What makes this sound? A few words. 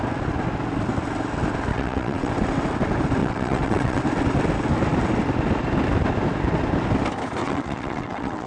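motorcycle engine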